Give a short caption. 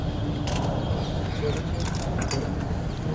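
Several sharp camera shutter clicks, spaced irregularly, as a posed group photo is taken, over a steady outdoor background hum.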